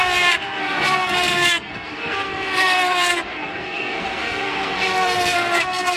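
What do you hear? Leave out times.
Formula Renault 3.5 single-seater race cars passing one after another at high revs. About seven passes, each engine note dropping in pitch as the car goes by, over a steady engine drone from the rest of the field.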